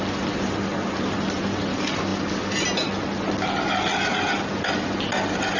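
A metal utensil whisking a butter sauce in a frying pan over a low flame, as butter is mounted piece by piece into a cream reduction. Quick scraping strokes against the pan start about halfway through, with two sharp clinks, over a steady low hum.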